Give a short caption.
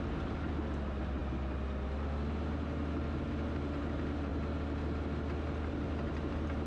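Diesel engine of a heavy earthmoving machine running steadily with a low drone.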